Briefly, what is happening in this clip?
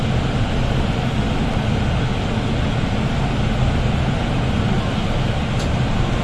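Setra S415 LE business city bus running at low speed, heard from inside the passenger cabin. Its diesel engine and rolling noise make a steady, low rumble.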